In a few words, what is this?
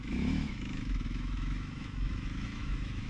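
dirt bike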